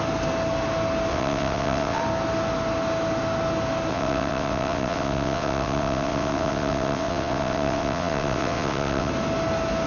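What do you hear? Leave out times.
Steady foundry machinery noise: a continuous loud drone with a constant mid-pitched whine running through it.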